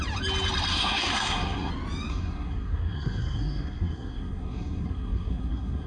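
Emergency vehicle siren heard from inside a moving car: a fast warbling yelp about half a second in, then slow rising and falling wails, over the low rumble of the car's engine and road noise.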